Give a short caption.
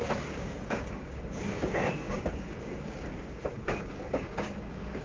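Freight wagons of an arriving train rolling past close by: steady rumbling of steel wheels on rail, broken by many irregular clacks as the wheels cross rail joints.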